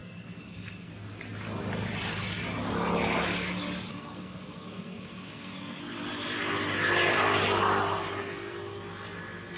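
Motor vehicle engines passing by, a low engine hum that swells and fades twice as two vehicles go past one after the other.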